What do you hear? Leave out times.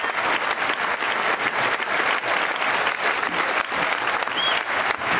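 Large arena crowd applauding steadily, a dense sustained clatter of many hands clapping.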